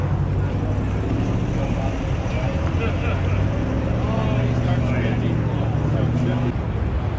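Shelby Mustang's V8 engine idling steadily, with people talking over it.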